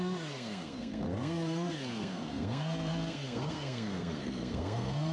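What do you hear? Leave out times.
Two-stroke chainsaw limbing a felled red pine.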